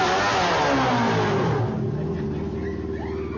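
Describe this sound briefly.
Sport motorcycle engine held at high revs during a stationary rear-tyre burnout, running steadily with small dips in pitch.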